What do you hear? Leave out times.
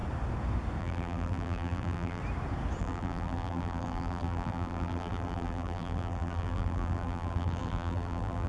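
Steady low rumble of distant traffic.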